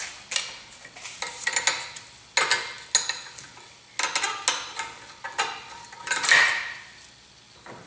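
Small steel pry bar clinking and scraping against the spring on a BMW E46 rear brake caliper as the spring is levered off: an irregular series of light metallic clicks and scrapes, the loudest about six seconds in.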